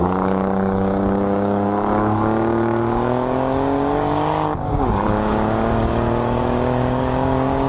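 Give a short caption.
Alfa Romeo Giulia Quadrifoglio's 2.9-litre twin-turbo V6, heard at its exhaust tips on track. The engine note climbs under acceleration and drops abruptly at gear changes, several times over.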